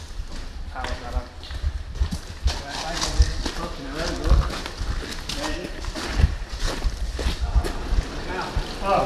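Footsteps crunching on the gravel floor and splashing through shallow puddles of a brick railway tunnel, irregular steps with a low rumble, and indistinct voices now and then.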